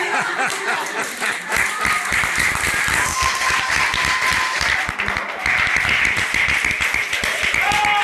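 Audience applause: many hands clapping, with voices calling out over it.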